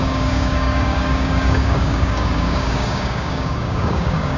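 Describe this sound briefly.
Diesel engines of tracked excavators, a Cat 335 and a Volvo, running steadily under load while digging topsoil, a constant hum with the engine and hydraulic note rising and falling briefly now and then.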